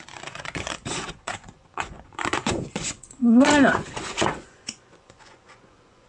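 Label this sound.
scissors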